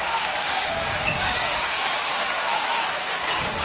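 Football stadium crowd: a steady murmur of many distant voices, with faint calls rising out of it.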